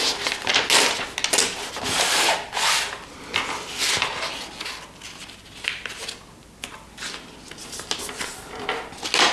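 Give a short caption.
A sheet of notepad paper being folded by hand into a paper airplane: irregular crinkling and rustling as it is handled, with short sharp scrapes as the folds are creased down.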